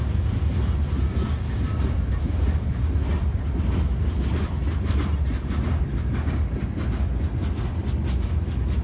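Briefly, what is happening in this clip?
Freight train of covered hopper cars rolling past: a steady low rumble with wheels clicking over the rail joints.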